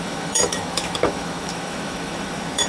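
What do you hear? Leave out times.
Metal spoon clinking and scraping against ceramic plates and bowls while eating: scattered sharp clinks.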